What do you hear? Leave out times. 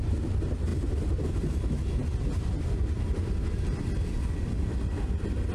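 Freight train cars rolling past: a steady rumble and clatter of steel wheels on the rails.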